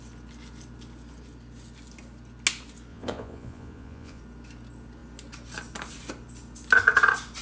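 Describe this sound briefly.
Plastic spice bottles being handled and shaken over a frying pan, over a low steady hum.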